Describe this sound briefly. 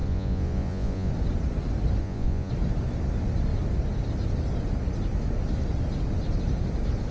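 Wind rumbling on the microphone: a loud, steady low rumble, with faint light ticks scattered above it.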